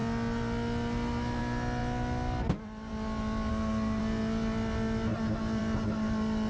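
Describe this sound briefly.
Renault Clio Williams rally car's 2.0-litre 16-valve four-cylinder engine heard from inside the cockpit, running hard at high revs.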